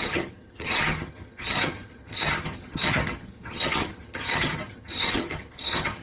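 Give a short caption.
Adjustable wrench working a wheel's axle nut loose on an electric trike.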